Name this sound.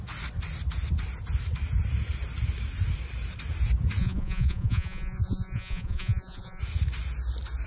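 spray can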